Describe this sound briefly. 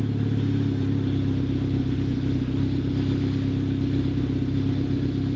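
Turbocharged 2.0-litre four-cylinder of a Stage 2 VW Golf GTI Mk6, breathing through a 3-inch catless downpipe and Magnaflow cat-back exhaust.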